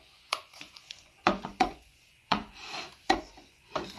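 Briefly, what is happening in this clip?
Metal clicks and knocks of a Tapetool hand tying machine being handled and worked on a wooden table.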